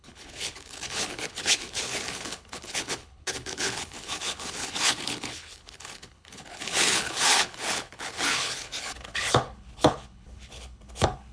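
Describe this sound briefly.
Polystyrene foam packaging rubbing and scraping as a ribbed vase is worked out of its moulded slot.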